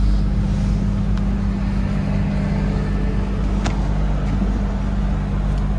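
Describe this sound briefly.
Inside an overnight highway coach: the steady low drone of the bus's engine and running gear.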